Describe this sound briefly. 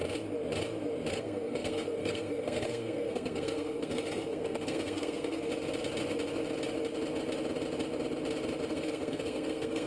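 Yamaha Banshee's twin-cylinder two-stroke engine firing up on its first start after a top-end rebuild.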